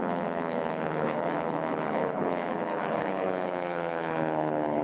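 Radial engines of a formation of North American T-6 Texans droning overhead in flight, the pitch sliding slowly lower.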